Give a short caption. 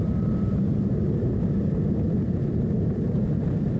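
Suzuki GSX-S 1000's inline-four engine running as the bike is ridden, under a steady heavy rush of wind noise.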